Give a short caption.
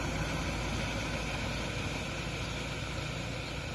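Kubota MU5502 tractor's four-cylinder diesel engine running steadily as it drives a rotavator through flooded, muddy paddy.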